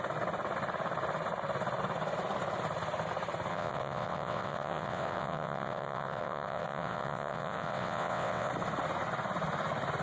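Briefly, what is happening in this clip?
UH-60 Black Hawk helicopter running on the ground: twin turboshaft engines and main rotor, with a fast pulsing rotor beat.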